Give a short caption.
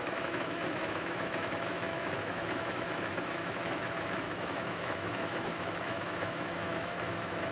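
High-powered countertop blender running at full speed, blending a thick mix of soy milk, peanut butter and dates.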